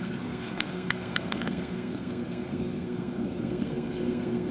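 Outdoor background sounds: a few short high chirps and whistles and a quick run of light clicks about a second in, over a low steady hum.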